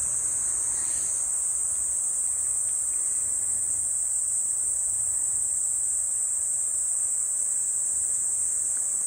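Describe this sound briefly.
Steady, high-pitched chorus of insects, an unbroken drone without pauses.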